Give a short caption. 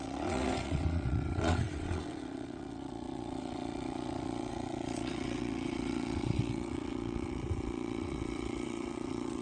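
Backpack brush cutter's small engine running steadily.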